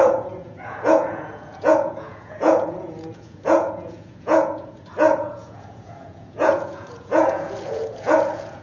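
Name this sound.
dog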